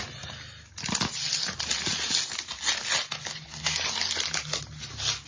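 Wrapper of a Panini Adrenalyn XL trading-card packet being torn open and crinkled, a dense run of irregular crackles.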